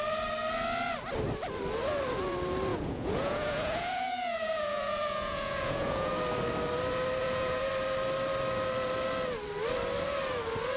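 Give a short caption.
Four Cobra 2204 2300 KV brushless motors spinning HQ 5x4x3 three-blade props on a 5-inch FPV racing quadcopter.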